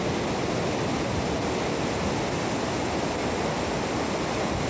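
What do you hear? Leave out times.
Ocean surf: waves breaking along a sandy beach, a steady rushing wash of water.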